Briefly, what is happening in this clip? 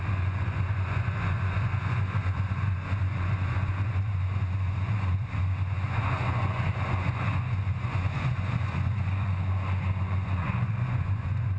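Car engine and tyre noise heard from inside the cabin while lapping a racetrack: a steady low drone.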